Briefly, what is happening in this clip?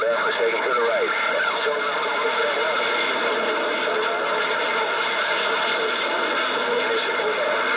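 CB radio receiving a strong, noisy signal: a loud, steady hiss with several steady whistling tones and garbled voices buried underneath, the sound of stations transmitting over one another on the channel.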